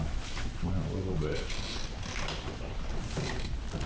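Creaking and several sharp clicks from a padded chiropractic adjustment table as the patient's body shifts on it during a side-posture adjustment, with short low voice sounds in the first second and a half.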